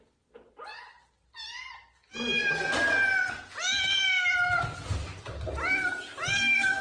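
Month-old kitten meowing over and over in high, thin calls, faint at first and loud from about two and a half seconds in, the longer calls falling in pitch. It is hungry, calling for its milk.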